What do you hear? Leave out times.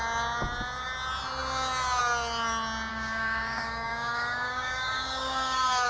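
Ringmaster control-line model airplane's small engine running flat out.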